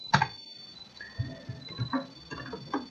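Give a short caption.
Computer keyboard being typed on.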